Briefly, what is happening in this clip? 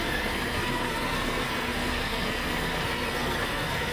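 Band sawmill running steadily as its blade saws through a mahogany log, a constant machine drone with a steady high whine over it.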